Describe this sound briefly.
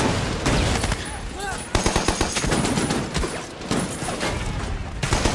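Heavy machine-gun and rifle fire in a night battle, dense and almost unbroken.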